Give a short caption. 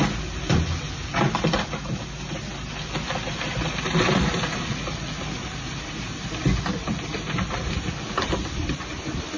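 Bulldozer engine running.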